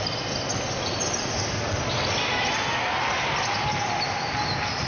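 Basketball game noise in a large sports hall: a ball bouncing on the wooden court, sneakers squeaking in short, high-pitched chirps, and players' voices in the background.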